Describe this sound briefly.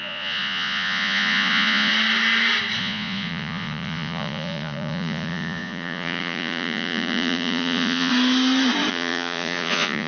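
Citroën Saxo rally car's engine revving hard, its pitch climbing and dropping again and again through gear changes and lifts for corners. It is heard over several passes, with sudden jumps from one to the next.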